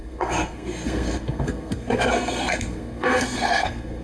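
Chef's knife blade scraping diced tomato across a plastic cutting board into a glass bowl: several separate scrapes about a second apart.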